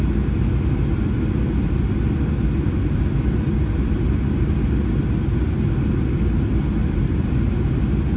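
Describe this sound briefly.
Steady cabin noise inside a Boeing 737-800 in flight: a loud, unbroken low rumble of airflow and engine drone from its CFM56 jet engines, with a faint thin high whine through most of it.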